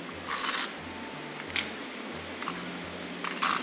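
Steel parts of a screw-type bearing puller and the old wheel bearing clinking against each other as they are handled and taken apart. There are two short rattling clinks, about half a second in and near the end, with a few lighter clicks between.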